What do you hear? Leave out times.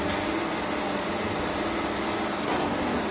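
CNC turning lathe running as it machines a stainless steel part: a steady hum with several held tones over the hiss of coolant spraying onto the spinning workpiece, with a few light clicks.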